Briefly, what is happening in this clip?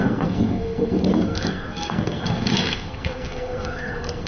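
Plastic toy vehicles being handled and set down on a cloth: a few light plastic clatters and knocks.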